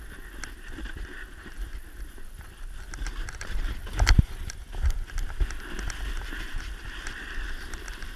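Snowboard sliding over packed snow, a steady hiss and scrape, with wind rumbling on the microphone and clothing brushing against the camera in small clicks. A sharp knock comes about four and a half seconds in.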